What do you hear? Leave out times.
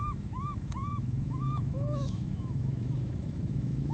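Infant macaque crying.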